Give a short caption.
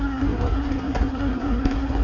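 Old John Deere tractor engine running steadily while driving an M&W FR-1000 PTO dynamometer, its even low beat under a whine that wanders in pitch.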